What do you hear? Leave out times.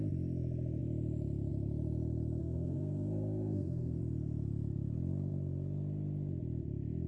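Can-Am Ryker Rally's three-cylinder engine running through a Brannon King aftermarket exhaust fitted with a baffle, revved so the pitch rises and falls again and again.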